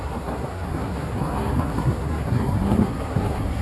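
Low rumbling and knocking, muffled inside the handlebar-mounted GoPro's housing, as the bicycle is wheeled down the stairway's wheel channel. It grows louder about one and a half seconds in.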